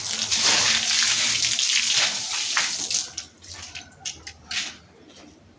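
Water being poured out and splashing onto the ground, a steady rush for about three seconds that then thins into a few separate splashes and dies away.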